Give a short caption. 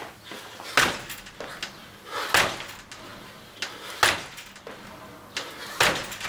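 A front door being kicked hard and slamming against its strike plate lock chain, which holds.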